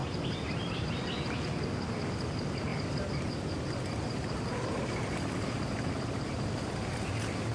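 Forest ambience: an insect's steady, evenly pulsed high-pitched call over a low rumble, with a few short bird chirps about half a second in.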